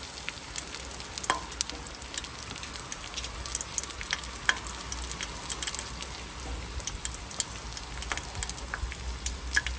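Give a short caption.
Eggs and butter frying on a flat-top griddle: a steady sizzle scattered with small pops and crackles, over a low rumble.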